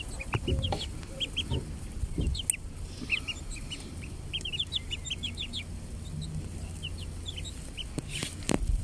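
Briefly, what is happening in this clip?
Chicks and ducklings peeping in quick, high chirps, with a few rustles and knocks.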